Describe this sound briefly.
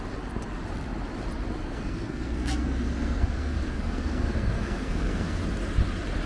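Outdoor street sound with wind rumbling on the microphone. A car passes.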